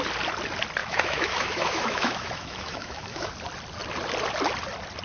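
Kayak paddles dipping in water: a steady wash of small splashes, drips and trickling that fades out near the end.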